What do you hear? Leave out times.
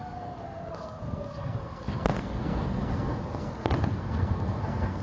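Aerial fireworks shells bursting.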